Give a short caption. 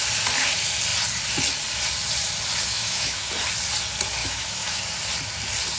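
Boneless chicken pieces sizzling in hot olive oil in a frying pan, with a steady hiss and scattered short clicks as a metal spoon stirs and scrapes them around the pan.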